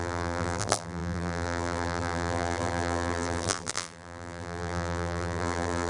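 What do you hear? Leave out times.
Car running at a slow crawl, its engine humming steadily, while its tyre crushes small packages and boxes with a series of sharp cracks and crunches.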